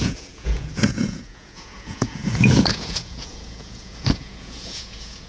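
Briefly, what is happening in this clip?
Handling noise of a phone being moved in the hand: irregular knocks, clicks and rubbing right on the microphone.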